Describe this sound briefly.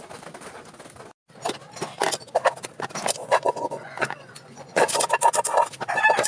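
Clinks and knocks of a metal cooking pot being handled as rice is set to cook.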